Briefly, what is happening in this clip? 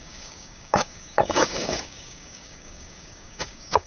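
A large kitchen knife chopping soft mashed vegetables on a wooden cutting board.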